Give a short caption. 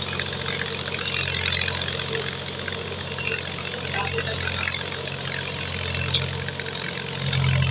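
Mahindra B275 DI tractor's diesel engine running steadily as it pulls a cultivator.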